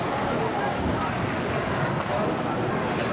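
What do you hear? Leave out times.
Ice hockey rink during play: voices of players and spectators chattering throughout, with a few sharp knocks of puck or sticks against the boards.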